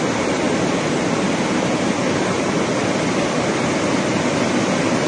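Muddy floodwater pouring through a hydroelectric dam's open spillway gates, a steady, unbroken rush of water.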